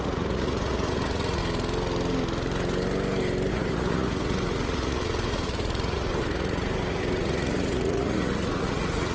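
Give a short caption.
Gasoline walk-behind push mower running steadily while cutting tall grass, its engine pitch wavering a little under the changing load.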